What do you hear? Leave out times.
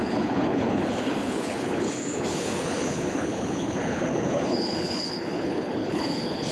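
Double-stack intermodal freight train's well cars rolling past, with steady loud wheel-on-rail noise.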